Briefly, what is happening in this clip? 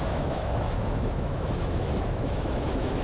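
Steady wind rush and road rumble from a car driving slowly through town streets, with wind buffeting the microphone and the noise heaviest in the low end.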